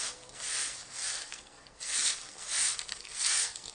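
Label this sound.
rubbing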